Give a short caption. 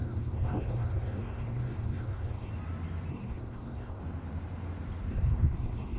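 Steady, high-pitched chorus of insects trilling without a break.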